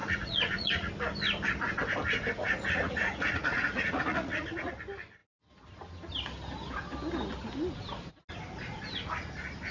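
A flock of domestic ducks calling over one another, with a small bird's repeated downward-sliding chirps. About halfway through the sound drops out briefly and comes back quieter, the chirps going on.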